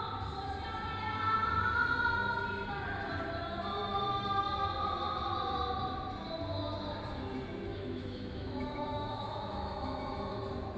Chenggong viaduct, Taoyuan County - Woman is singing
In the bridge below the community center, Sony PCM D50 + Soundman OKM II
Taoyuan County, Taiwan, 11 September